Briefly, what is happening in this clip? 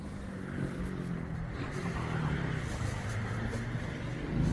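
A motor vehicle running with road noise, its engine note shifting in pitch.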